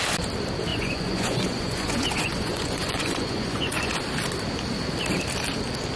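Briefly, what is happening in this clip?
Woodland ambience: a steady high-pitched insect drone with faint scattered bird chirps, broken now and then by sharp snaps and rustles of twigs and leaves in the undergrowth.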